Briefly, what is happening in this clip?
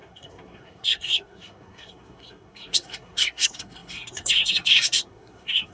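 Small parrots, Bourke's parakeets among them, chattering and squawking.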